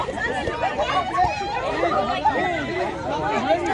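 Crowd chatter: many voices talking and calling out over one another at once.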